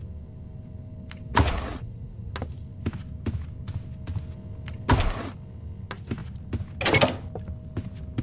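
A run of light clicks and knocks, with three louder thumps about one and a half, four and a half and six and a half seconds in, over a faint steady hum.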